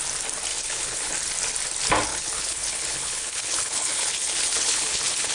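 Flour-coated sea bass pieces shallow-frying in a couple of centimetres of hot vegetable oil: a steady, moderate sizzle with fine crackling, the oil hot but not spitting hard. A single dull knock sounds about one and a half seconds in.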